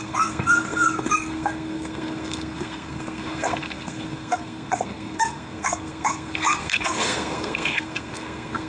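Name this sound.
puppy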